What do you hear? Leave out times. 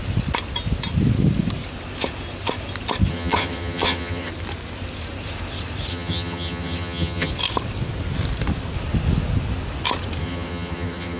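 Cleaver knocking and cutting on a round wooden chopping board as chilies and garlic are chopped: scattered sharp strokes.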